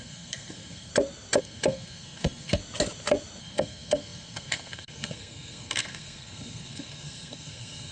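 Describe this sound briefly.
Chopping.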